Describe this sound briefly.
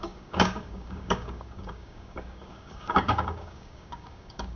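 Sharp metallic knocks and clinks of hand tools struck and prying against a cut-open Master Lock padlock body held in a steel bench vise, driving its lock cylinder out.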